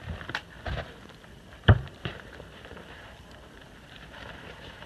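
Scattered footsteps and knocks on a snow-covered stump as boots and a handheld axe shift about, the loudest a single sharp knock about one and a half seconds in.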